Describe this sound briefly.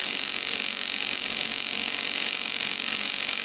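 Everlast PowerTIG 200 DV AC TIG arc welding cast aluminum.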